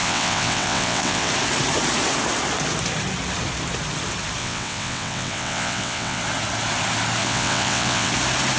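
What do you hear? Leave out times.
Four-wheel-drive vehicles fording a shallow river: engines running low and steady while water rushes and splashes around the wheels.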